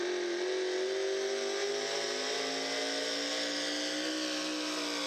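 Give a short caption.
V8 engine of a hot rod pulling tractor running hard at high revs while dragging a weight-transfer sled. The engine note climbs slowly.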